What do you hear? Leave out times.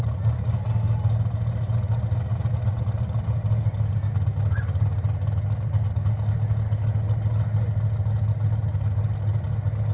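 Large engine idling with a steady low rumble.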